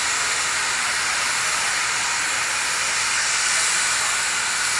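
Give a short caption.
Narrow-gauge steam locomotive standing still, steam hissing steadily from a vent low on its side.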